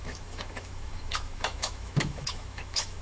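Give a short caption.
Close-miked chewing of king black tiger prawn meat.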